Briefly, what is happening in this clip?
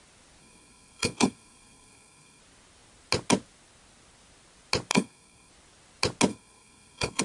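Computer mouse clicks, eight in all, each heard as a quick pair of clicks (button press and release), in otherwise dead silence.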